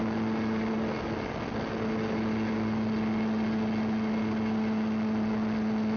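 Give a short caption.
RC model plane's motor and propeller throttling up, heard from the camera on the airframe.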